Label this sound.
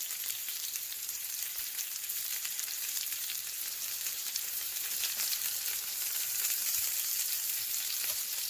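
frying chicken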